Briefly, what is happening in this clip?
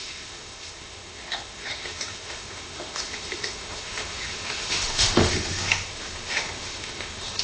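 A person biting into and chewing a burger on toasted bread, with wet mouth clicks and small crunches throughout.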